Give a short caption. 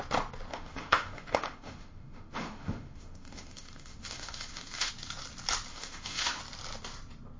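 Plastic wrapping being torn off a box of Panini Recon basketball cards and the packs inside handled and opened.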